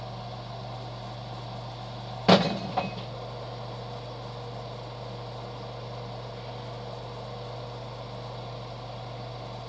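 Steady electric motor hum, with a sharp knock about two and a half seconds in and a smaller one just after.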